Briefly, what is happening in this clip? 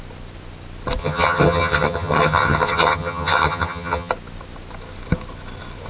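Clicks and creaks close to the microphone.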